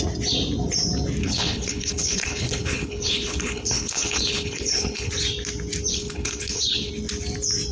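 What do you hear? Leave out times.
Miniature pinscher puppies suckling at their mother.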